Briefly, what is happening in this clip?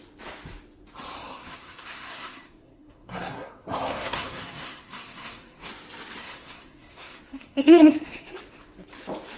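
Newspaper rustling, crinkling and tearing in irregular bursts as items wrapped in it are unwrapped.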